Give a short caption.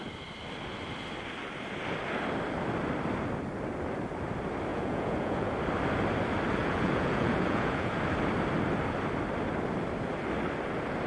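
Wind rushing over an action camera's microphone as a tandem paraglider flies through the air.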